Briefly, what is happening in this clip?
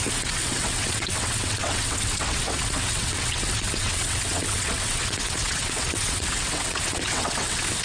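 Steady rain falling.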